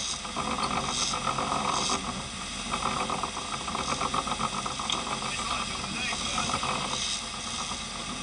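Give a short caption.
Sportfishing boat's engine running steadily underway while trolling, with a fast, even pulse and a hiss of churning wake, heard muffled.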